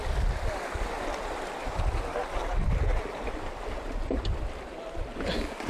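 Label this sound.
waves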